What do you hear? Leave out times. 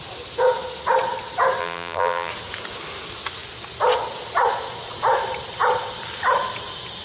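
A dog barking in short bouts of sharp, evenly spaced barks, about fifteen in all, the first two loudest. A steady high insect buzz runs underneath.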